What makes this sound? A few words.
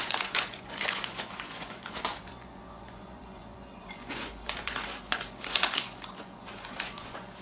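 snack bag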